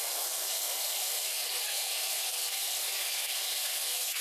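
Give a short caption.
Handheld shower head spraying water onto a tiled floor.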